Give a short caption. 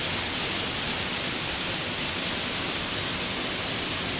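A mountain stream rushing over rocks in small whitewater cascades.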